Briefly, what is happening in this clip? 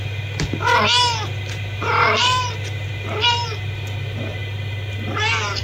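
Kittens meowing, about ten short cries that rise and fall in pitch, some coming in quick pairs, over a low steady hum.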